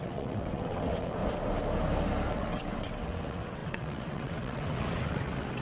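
Road traffic noise: a steady rumble and hiss of vehicles passing on the road beside the stall.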